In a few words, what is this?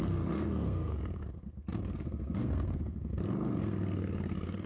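motorcycle engine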